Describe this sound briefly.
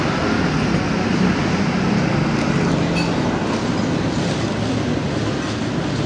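Steady background rumble and din, like nearby road traffic, with no single event standing out.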